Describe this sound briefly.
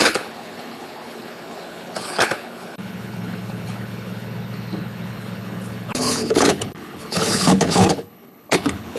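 Wooden cabinet door and steel concealed hinges knocking and clattering as the door is fitted and hung.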